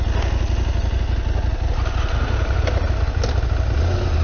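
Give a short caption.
Motorcycle being ridden on the road, engine running steadily under a heavy low rumble.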